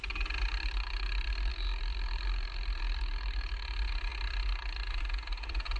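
Bicycle freewheel ratchet buzzing steadily while the bike coasts, a fast run of ticks that blurs into a whine. Under it is heavy wind rumble on the helmet camera's microphone.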